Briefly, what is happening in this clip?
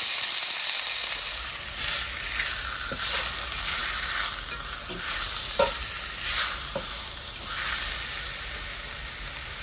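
Thin steak searing in very hot olive oil in a cast-iron skillet: steady sizzling with scattered small pops.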